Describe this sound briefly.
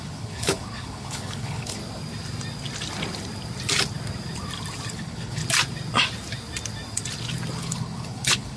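Wet mud being pressed and slapped by hand around a glazed clay jar, giving irregular wet squelches and sharp slaps. A thin steady high tone runs underneath.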